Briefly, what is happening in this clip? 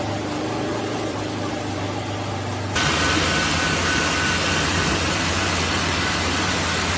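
Off-road 4x4 engine running steadily.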